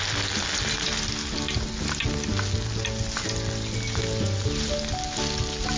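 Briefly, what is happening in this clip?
Food frying in hot oil in a miniature pan.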